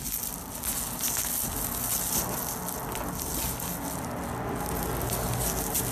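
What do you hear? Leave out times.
Shiny flat tape yarn crinkling and rustling as it is pulled through stitches with a crochet hook during single crochet: quiet, irregular little crackles and rustles.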